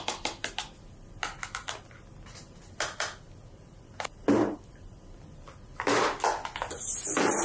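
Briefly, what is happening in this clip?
Cardboard box and paper packaging being handled and opened: irregular rustling, scraping and crinkling of card, plastic and paper, with short sliding scrapes of a box sleeve.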